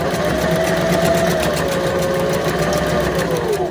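Electric domestic sewing machine stitching a seam at a steady speed: a constant motor whine with a rapid, even needle clatter. Its pitch drops near the end as the machine slows.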